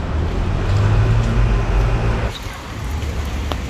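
Traffic noise on a rain-wet city street: a low vehicle rumble under a hiss that drops off abruptly about two and a half seconds in, leaving fainter street noise.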